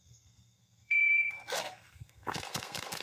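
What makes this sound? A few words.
gunshots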